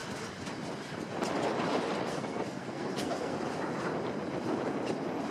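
Freight train wagons rolling past at low speed, their wheels clicking steadily over rail joints.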